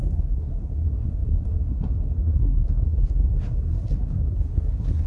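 Steady low rumble of a car driving, heard from inside the cabin: engine and tyre noise, with a few faint ticks.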